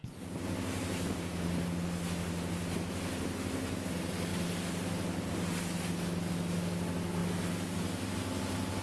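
Bavaria Sport 34 HT motor cruiser running at speed through choppy water: a steady engine drone under the loud rush of spray and wash.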